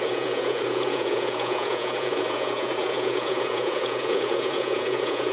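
Baratza Encore conical-burr coffee grinder running steadily, its motor hum mixed with the grinding of coffee beans lightly dampened with a few drops of water against static.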